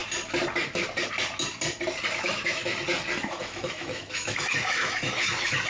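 Wire whisk beating a thin milk mixture in a glass bowl: a rapid rhythmic swishing and sloshing, about five or six strokes a second, turning more even past the middle.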